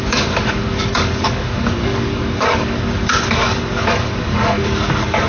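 Slotted spoon stirring mashed potatoes in a metal pot, with irregular clinks and scrapes as it knocks the pot's rim and sides, over a steady low hum.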